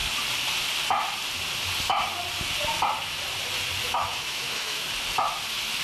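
Steady sizzle of food frying in oil in a wok. A chef's knife cuts through potato onto a wooden cutting board about once a second, six cuts in all.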